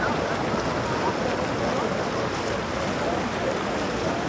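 Steady outdoor wash of water and wind noise, with faint voices in the distance.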